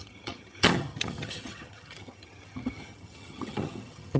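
A wooden cabin door shut with one solid knock about half a second in, followed by a few lighter knocks and clicks.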